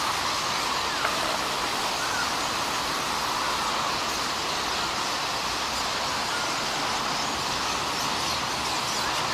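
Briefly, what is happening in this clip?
A large flock of birds calling all at once, making a steady, dense chatter. A few single rising calls stand out from it now and then.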